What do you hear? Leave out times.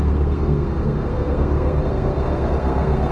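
Motorcycle engine running under way with road and wind noise.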